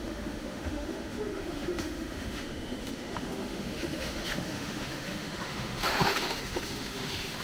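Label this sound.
water tap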